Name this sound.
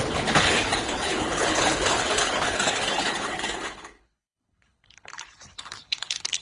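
spray paint can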